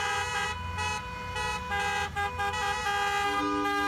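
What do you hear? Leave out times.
Several vehicle horns honking at once, long held and overlapping at different pitches, some cutting in and out, over the low rumble of passing traffic.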